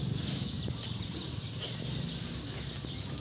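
Steady high buzzing of insects in the background, with a few short high bird chirps about a second in. Faint clicks and rustles come from a clump of freshly dug galangal being handled.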